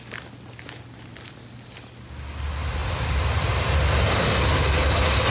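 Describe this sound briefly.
Regional passenger train crossing a rail bridge overhead.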